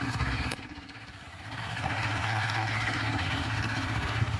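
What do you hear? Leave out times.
Yamaha snowmobile engine running steadily at low revs.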